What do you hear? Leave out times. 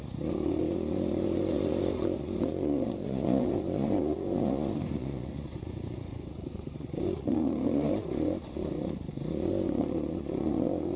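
Enduro motorcycle engine running hard and revving up and down as it rides over a rocky riverbed, heard from on board, with frequent clattering knocks as the wheels hit stones.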